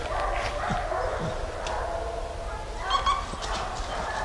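Hog-hunting hounds barking and baying, faint, the sign that the dogs have found a hog. The clearest call comes about two and a half seconds in.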